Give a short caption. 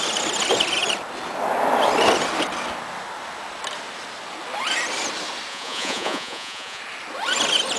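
Electric RC crawler truck (Axial AX10 chassis, Integy 35T brushed motor) whining through its motor and gears in bursts, the pitch rising with each push of the throttle, several times.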